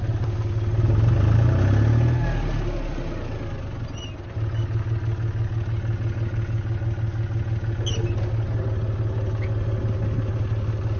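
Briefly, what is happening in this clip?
John Deere tractor's diesel engine running close by as the tractor rolls over dry crop stalks spread on tarps.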